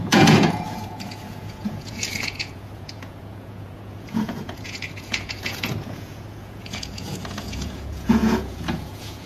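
Two sharp knocks about half a second apart, the loudest sounds, then short spells of light scratching and rustling on hard plastic.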